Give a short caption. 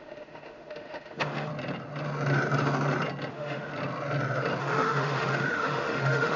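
Metal lathe turning a metal part while the cutting tool takes a cut and sheds chips.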